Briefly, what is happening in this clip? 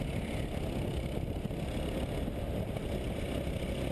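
Go-kart engine running at racing speed, heard from an onboard camera on the kart: a loud, steady engine and road noise with no let-up.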